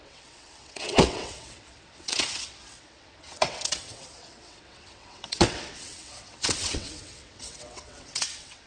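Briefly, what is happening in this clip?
A large cardboard television box being opened and its packing handled.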